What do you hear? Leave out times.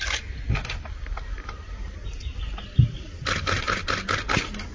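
Camera shutters clicking: scattered single shots.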